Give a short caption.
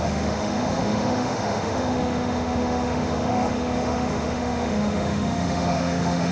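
Doosan DX420 excavator's diesel engine and hydraulic pumps running steadily as the tilting tunnelling boom is moved.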